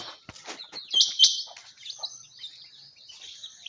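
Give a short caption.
Caged quail calling.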